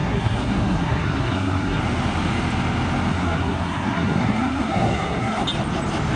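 Claas Axion tractor's diesel engine running steadily under heavy load as it pulls a weight-transfer sled down the track.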